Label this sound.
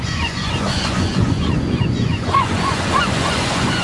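gulls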